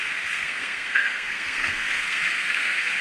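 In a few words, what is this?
river rapids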